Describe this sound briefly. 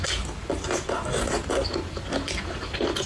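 Close-miked chewing and wet mouth smacking as a person eats, with many irregular short clicks and smacks.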